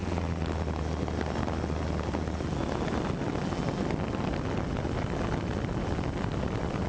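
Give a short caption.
Quadcopter drone's electric motors and propellers whirring, picked up by the camera on the drone itself. A steady rushing noise runs throughout.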